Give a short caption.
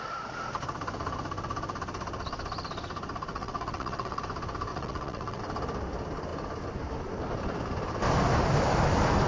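Rental go-kart heard from onboard at speed: its engine running steadily under the rush of wind and tyre noise through the corners.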